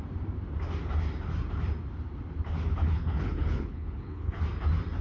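Freight train of BTPN bogie tank wagons rolling past close by: a steady low rumble, with the clatter of wheels coming round again every second or two.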